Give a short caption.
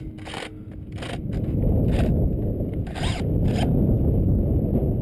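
Power drill with a metal bit grinding into the rusted steel sleeve of an old 3/8" rock bolt in its hole, drilling it out until it heats and breaks free.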